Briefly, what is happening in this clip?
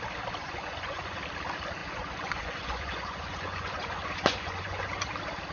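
Shallow rocky stream flowing steadily over stones, with a few scattered sharp clicks.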